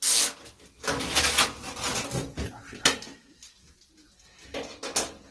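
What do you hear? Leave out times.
Scraping and knocking from the casing of a small heater being handled in a bench vise, a string of short, irregular scrapes and clicks.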